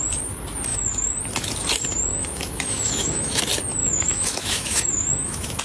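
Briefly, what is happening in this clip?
Crisp watermelon flesh crunching and tearing as fingers dig it out of the rind, in many short crackles.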